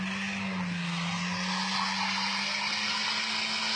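Car engine held at steady high revs, its note nearly constant, with the hiss of tyres spinning and sliding on lake ice as the car drifts.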